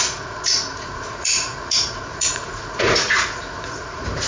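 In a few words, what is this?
water tap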